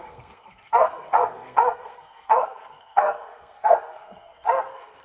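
Squirrel dog barking treed, a steady run of sharp barks about one to two a second, the sign that she has a squirrel up the tree.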